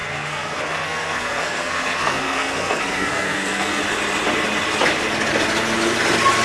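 A single-car electric railcar pulls in along the platform and passes close by. Its running noise grows steadily louder, with a few sharp clicks in the second half.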